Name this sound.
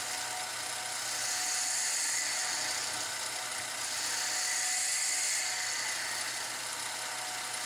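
lathe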